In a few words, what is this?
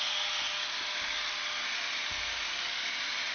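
angle grinder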